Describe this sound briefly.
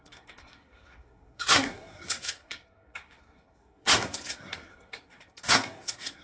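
12-gauge pump-action shotgun firing slugs: four loud shots.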